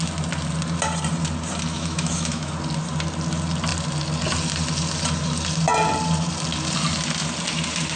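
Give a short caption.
Chicken drumsticks and curry leaves sizzling steadily as they shallow-fry in oil in a nonstick pan, over a steady low hum. A few brief knocks come through.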